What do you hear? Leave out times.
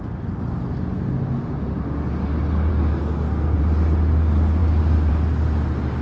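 Steady road traffic noise from a busy highway.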